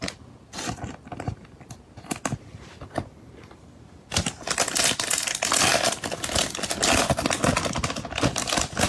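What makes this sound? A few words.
card pack wrapper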